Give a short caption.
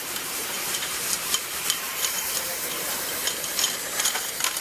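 Automatic labeling machine for round products running with a steady hiss, and frequent light clicks and taps as labeled plastic tubes drop down the exit chute into a plastic crate.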